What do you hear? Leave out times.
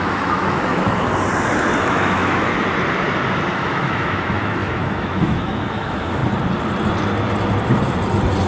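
Electric tram rolling slowly around a turning loop.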